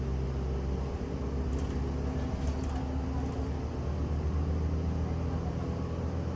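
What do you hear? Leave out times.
City bus engine and drivetrain running as the bus drives, heard from inside the passenger cabin.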